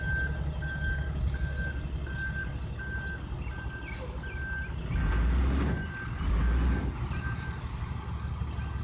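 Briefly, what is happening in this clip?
Box truck's reversing alarm beeping at a steady, even rate as the truck backs up, over the low rumble of its engine. There are bursts of rushing noise.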